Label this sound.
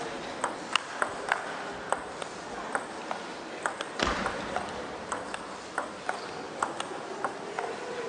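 table tennis ball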